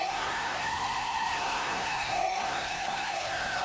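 A group of men shouting and cheering together, very loud, with long drawn-out yells held over one another.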